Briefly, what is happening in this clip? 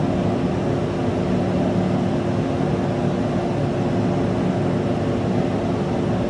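Avid CNC router with its dust collection running: a loud, even machine noise with one steady hum-like tone, unchanging throughout.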